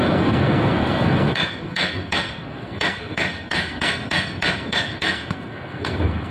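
A hand hammer tapping a stainless-steel rod, flattening it to form the barb of a handmade jig lure: about a dozen sharp strikes, roughly three a second. The strikes follow a second and a half of steady rustling noise.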